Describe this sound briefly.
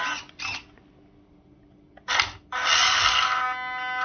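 WPL C24-1 RC crawler's 180 brushed motor and gear drivetrain running with a steady, noisy whine as the truck drives on a tabletop.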